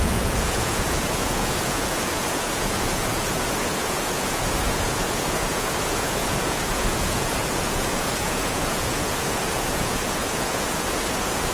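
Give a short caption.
Steady heavy rain, an even hiss.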